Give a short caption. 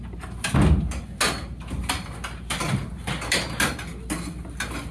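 Classroom furniture being shoved into place as a barricade against a door: a string of knocks, bumps and clatters from table and chair legs and the door.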